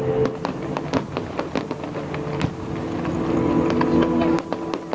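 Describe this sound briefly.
Fireworks display.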